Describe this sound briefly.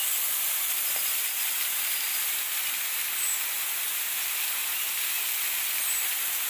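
Rushing water of a mountain stream cascading over rocks, a steady hiss.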